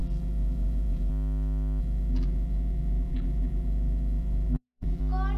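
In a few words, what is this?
mains hum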